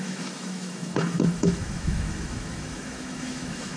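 A faint electric motor hum, the home-made battery chainsaw's motor winding down, fades out, then three sharp knocks come in quick succession about a second in.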